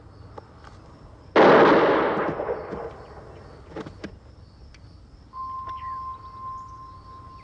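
A single revolver gunshot about one and a half seconds in, with a long echoing tail that dies away over about a second. A few faint knocks follow, and a steady high tone sets in about five and a half seconds in and holds.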